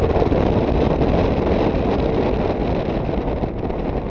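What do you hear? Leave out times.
Aprilia Sportcity Cube 250 scooter under way.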